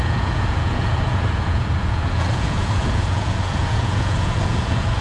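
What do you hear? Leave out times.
Honda 400X motorcycle's parallel-twin engine running at a steady cruise, a low even drone with wind noise over it.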